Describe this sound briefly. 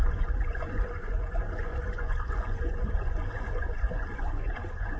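Underwater water noise.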